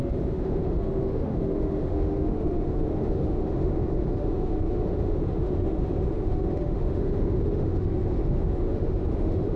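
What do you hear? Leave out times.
Suzuki V-Strom motorcycle engine at a steady cruise with wind rumble on the action camera.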